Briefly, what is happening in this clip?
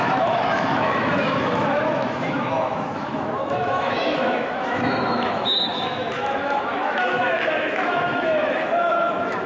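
Gym crowd chatter during a youth basketball game, with a basketball bouncing on the hardwood floor throughout.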